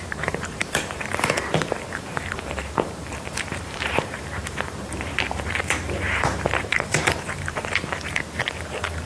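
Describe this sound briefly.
A cat eating crunchy food, chewing with irregular sharp crunches that come in clusters.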